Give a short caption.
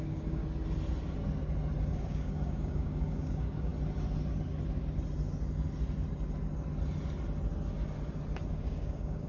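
Scania R truck's diesel engine idling steadily, heard from inside the cab as a low, even hum.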